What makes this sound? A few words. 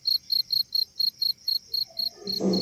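cricket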